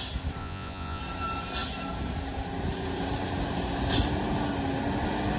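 Loaded Isuzu truck coming down a steep bend: a low engine rumble with a steady high squeal from its brakes held on the descent, growing louder as it approaches, with three short hisses.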